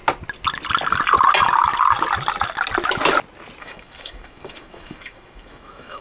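Liquid poured from a glass bottle into a ceramic mug: a steady pour of about three seconds that stops abruptly. A few light knocks come before it, and faint ticks follow.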